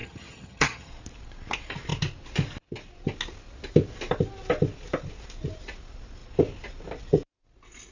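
Wooden rolling pin rolling paratha dough out thin on a countertop, with irregular knocks and clicks as the pin and hands work the dough. The sound cuts out briefly twice.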